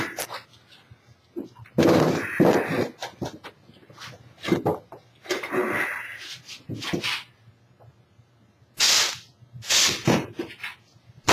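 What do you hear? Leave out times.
A black-headed rubber mallet knocking on a heavy plaster casting mould to jar it loose from the canopy plug: scattered single knocks.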